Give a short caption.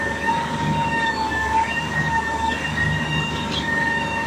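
Concrete pump truck running: a steady high whine over a low rumble.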